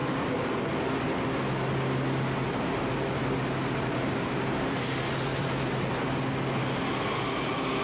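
Kawasaki 7000 Series subway train starting to pull out of the station: a steady low hum, a brief hiss about five seconds in, then a whine from the traction motors that rises slowly in pitch near the end as the train gathers speed.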